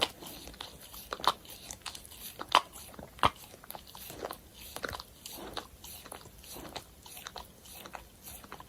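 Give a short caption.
Border collie chewing something crunchy.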